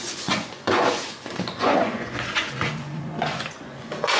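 Unboxing handling sounds: a ribbon is pulled off a cardboard shoe box, the lid is opened and tissue paper rustles, in a few short bursts with a louder rustle near the end.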